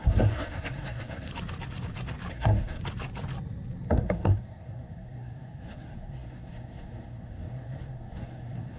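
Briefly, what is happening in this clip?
Spaghetti, asparagus and scallops simmering in a nonstick frying pan, a steady low hiss.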